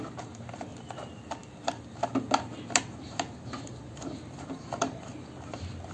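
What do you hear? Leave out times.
Irregular light clicks and taps of a screwdriver tightening the wire terminal screws on a plastic solar charge controller, with the casing knocked about in the hand.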